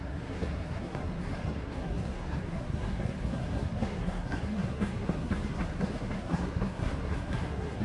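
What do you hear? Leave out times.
Freight train rolling past, its wheels clattering over rail joints under a steady low rumble.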